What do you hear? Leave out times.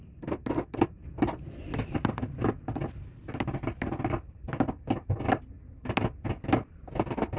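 Hand carving gouges cutting and scraping into a turned wooden lamp base, as a series of short, irregular strokes.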